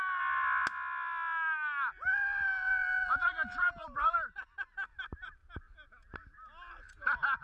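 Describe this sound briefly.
A flock of snow geese honks over and over, with many calls overlapping.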